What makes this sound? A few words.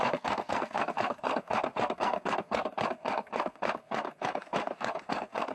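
clacking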